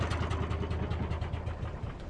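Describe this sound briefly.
Engine running with a fast, even knock and a steady low hum.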